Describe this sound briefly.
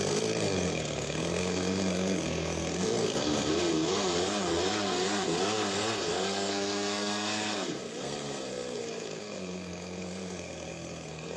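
Toyan FS-L200 two-cylinder four-stroke nitro model engine running while its carburettor is being tuned.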